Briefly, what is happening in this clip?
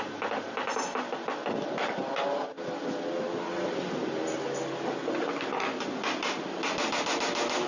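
Metal clinks, taps and knocks of a starter motor being taken apart by hand, its parts and hand tools set down on a wooden bench, scattered throughout.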